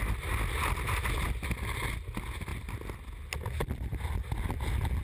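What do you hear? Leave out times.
Wind buffeting a GoPro's microphone on the nose of a 210 cm alpine hardboot snowboard as it carves, with a deep steady rumble and the hiss of the board's edge on snow.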